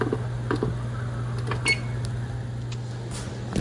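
Repeated presses on an electric oven's touchpad up-arrow button while setting the kitchen timer: a run of light clicks in the first second, then a short high beep about two seconds in, over a faint low steady hum.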